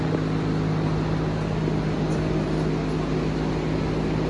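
A steady machine hum with several held low tones.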